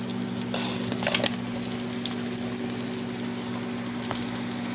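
Tilapia fillets frying in hot oil in a pan: a steady sizzle with scattered crackles and pops, a few louder about a second in. A steady low hum runs underneath.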